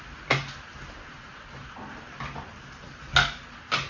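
Screwdriver and small parts clicking and tapping against a Tamiya TL01's plastic RC car chassis as the motor is unscrewed and taken out: a sharp click about half a second in and two more near the end, with fainter taps between.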